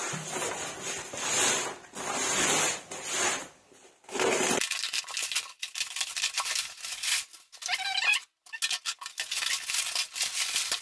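Bubble wrap and clear plastic film being pulled off a parcel, rustling at first, then a long run of dense crackling with many sharp clicks that stops about a second before the end.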